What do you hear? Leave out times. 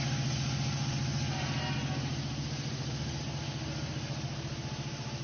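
Metrolink commuter train of bi-level coaches rolling past.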